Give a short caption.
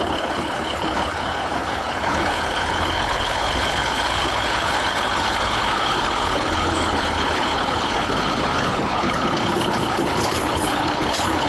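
Network Rail Class 950 Track Recording Unit, a two-car diesel multiple unit, running slowly past with its diesel engine rumbling steadily.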